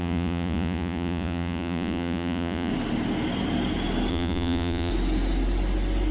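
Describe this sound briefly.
A railway inspection car standing at the platform with its engine running: a steady hum over a low rumble.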